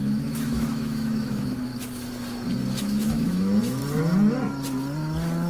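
Bulls bellowing: several low, drawn-out calls overlapping, with calls rising in pitch toward the end.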